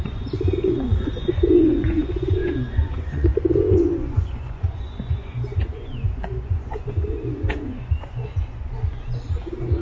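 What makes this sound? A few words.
bird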